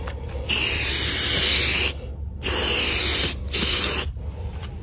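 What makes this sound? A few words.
spray paint can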